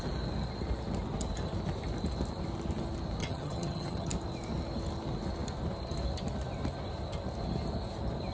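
Broken bamboo burning furiously in a small perforated metal stove: a steady low, fluttering rush of flame, like a strong drawing of air, with scattered sharp crackles. The fierce burning is put down to the oils in the bamboo.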